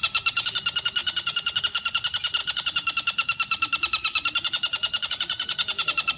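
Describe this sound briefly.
Oriental dollarbird (tengkek buto) giving a continuous harsh, rapid rattling chatter, its pitch wavering slightly, without a break.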